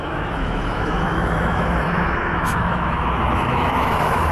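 A road vehicle driving past, its noise swelling steadily to a peak near the end before easing off.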